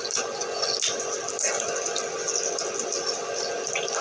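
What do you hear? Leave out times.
Close-up wet eating sounds of saucy chicken wings and rice being chewed: irregular sharp mouth clicks and smacks, a few louder ones, over a faint steady hum.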